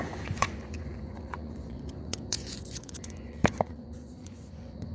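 Scattered sharp clicks and light scrapes of a string trimmer head and its line spool being handled and taken apart.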